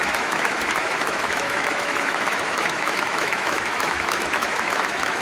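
Crowd applauding: many hands clapping steadily, a dense patter that holds an even level.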